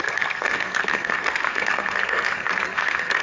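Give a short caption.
A theatre audience applauding steadily, many hands clapping at once in a dense, unbroken patter.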